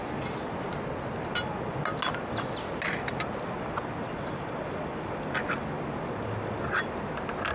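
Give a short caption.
Sharp metal clinks and taps of a steel brush cutter blade and its washer being handled and fitted onto the cutter's gearbox head.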